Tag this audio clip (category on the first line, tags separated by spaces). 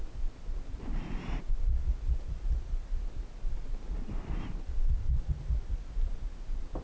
Sound effects > Animals
2025 breath breathing cat elderly female FR-AV2 NT5 Rode sleeping tascam up-close